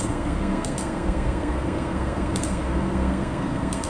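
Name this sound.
computer mouse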